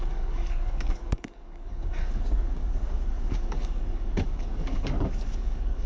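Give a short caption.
Motorhome engine idling with a steady low rumble while stopped.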